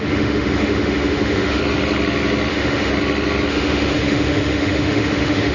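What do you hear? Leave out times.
Automatic machine-gun fire in rapid bursts over the steady drone of a boat engine.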